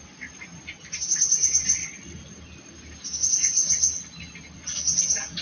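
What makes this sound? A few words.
insects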